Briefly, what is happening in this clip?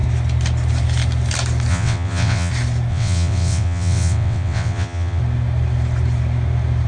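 Paper rustling and crinkling as a child handles an envelope and letter.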